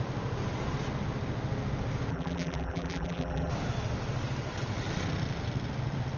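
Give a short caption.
Cars driving slowly past one after another over a dirt road, their engines running under a steady low hum.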